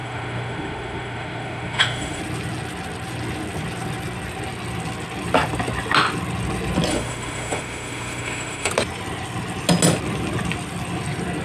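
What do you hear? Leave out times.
Small stainless-steel miniature pans, dishes and lids clinking as they are handled, a handful of sharp metallic clicks.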